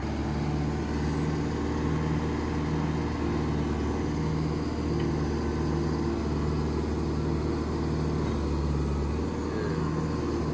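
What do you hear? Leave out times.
Track loader's diesel engine running.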